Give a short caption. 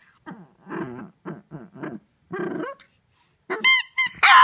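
Shih Tzu puppy howling in a long series of short, high, wavering yowls, most sliding down in pitch, with gaps between them and some lower whimpering calls. The howling is set off by a squeaky toy.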